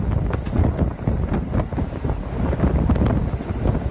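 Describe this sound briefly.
Subway train running at speed: a loud, steady rush of wind on the microphone over the low rumble of the train on the rails, with frequent short clicks and clatter from the wheels and track.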